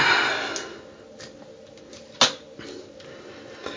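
A breathy exhale fading over the first second, then a few faint clicks, one sharper about two and a half seconds in, as the cap of a freezer-chilled aftershave splash bottle is twisted while it is frozen shut.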